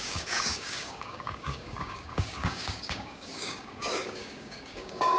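Dogs at close range: a pocket American bully panting, then a short, loud dog whine near the end.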